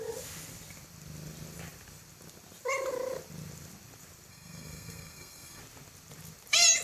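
Bengal cat purring steadily in a low rhythmic rumble, while her young Bengal kittens mew: a short mew about half a second in, then two loud, high, wavering mews, one about two and a half seconds in and one near the end.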